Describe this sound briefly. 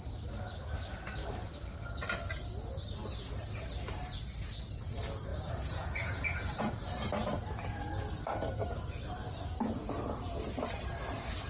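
Steady high-pitched insect chorus trilling throughout, with a few scattered light knocks.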